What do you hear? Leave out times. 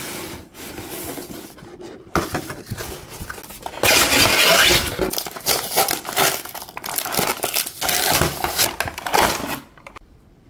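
Toy window-box packaging being torn and crinkled open by hand.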